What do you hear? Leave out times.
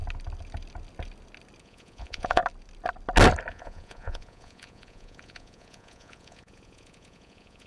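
Underwater sound of an 80 cm band-powered speargun firing.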